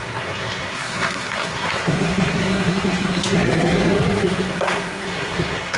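BMW E39 540i's starter motor cranking the V8, which has no fuel or spark, with the car in gear so the starter pulls it forward. It is a steady hum that starts suddenly about one and a half seconds in, swells near the middle and stops shortly before the end.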